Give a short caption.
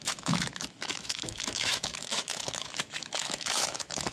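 Trading-card pack wrapper being torn open and crinkled, an irregular, dense crackling with a few sharper tearing sounds.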